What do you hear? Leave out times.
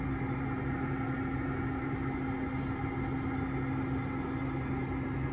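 Cabin noise of a Piper Meridian in flight: the single PT6A turboprop engine and propeller make a steady low drone.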